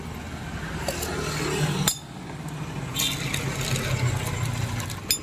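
A motor vehicle's engine hum swells, cuts off suddenly about one and a half seconds in, then another builds and fades. A few glass clinks come near the end.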